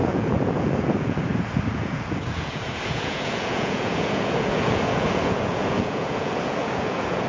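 Small ocean waves breaking close to shore and washing up the sand in a steady surf wash. Wind rumbles on the microphone, strongest in the first couple of seconds.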